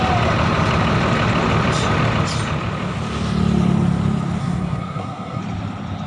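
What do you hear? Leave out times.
Large diesel bus engines running.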